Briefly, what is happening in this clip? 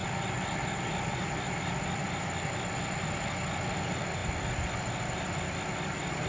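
Steady chorus of insects trilling: a high-pitched, rapidly pulsing drone.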